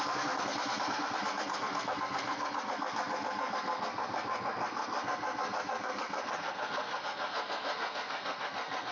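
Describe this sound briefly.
Royal Enfield single-cylinder four-stroke engine idling with an even beat, its idle speed being turned down at the carburettor after the mixture has been tuned, so it gets gradually quieter.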